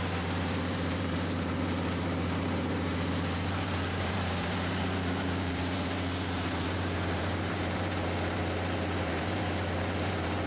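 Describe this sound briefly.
Cummins NT855G inline-six turbocharged diesel engine of a 230 kW generator set running steadily at its governed speed: a constant, loud low drone.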